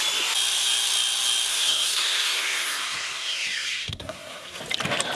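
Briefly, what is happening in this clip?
Power drill spinning a wire brush attachment against rusty cast iron with a steady whine.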